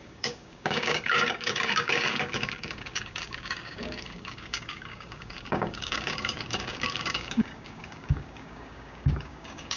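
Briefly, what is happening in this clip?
Glass and ice clinking, with coffee poured from a glass server over ice cubes into a glass while iced drip coffee is made.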